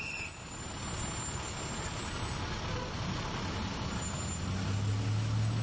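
Bus running along a road, a steady dense rush of engine and road noise. A short high beep sounds about half a second in, and a low steady engine hum comes up over the last two seconds.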